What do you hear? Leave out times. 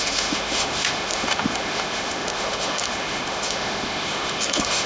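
Low background hiss with a handful of sharp clicks or taps.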